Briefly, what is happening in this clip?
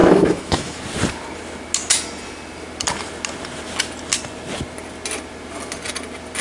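A handheld rotary tool runs and grinds into metal, its pitch sinking as it bears down.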